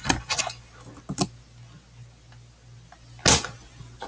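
A few faint clicks, then one sharp, loud click about three and a half seconds in and a lighter click at the end, from computer input as text is pasted into a drawing app.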